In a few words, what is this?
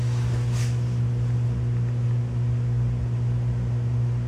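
hum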